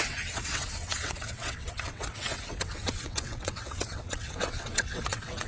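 Scattered crisp clicks and crackles of fresh leafy greens being handled by a golden snub-nosed monkey, over a low steady hum.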